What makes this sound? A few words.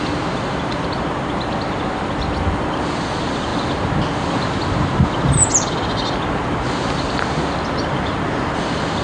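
bird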